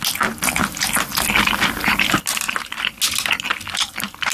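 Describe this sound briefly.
Close-miked chewing of stretchy melted rainbow cheese topped with crunchy candy sprinkles: sticky, wet mouth sounds full of small, irregular crunches.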